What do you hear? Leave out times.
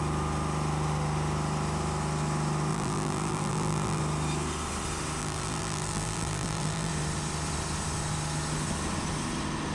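Wood-Mizer LT40 Wide hydraulic portable sawmill running steadily, its bandsaw blade cutting along a log with a constant engine hum under the noise of the cut.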